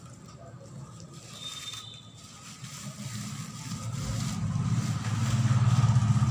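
A motor engine running steadily, its low rumble growing louder in the second half.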